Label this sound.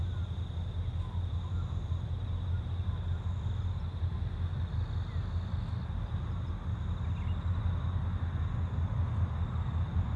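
diesel locomotive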